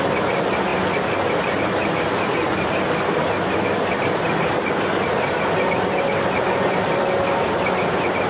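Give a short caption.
Ore grinding mill (ball mill) running at a gold processing plant: a dense, steady clatter and rumble of the tumbling charge.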